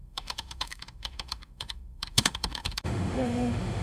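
Keyboard typing: quick, irregular clicks for nearly three seconds that stop abruptly. A steady background rumble follows, with a brief voice near the end.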